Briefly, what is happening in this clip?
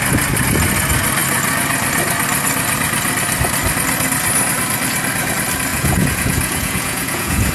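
Home-built miniature steam engine of a Hornsby chain crawler model running as it drives away, its sound slowly fading.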